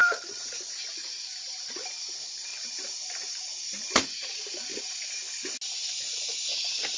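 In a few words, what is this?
rooster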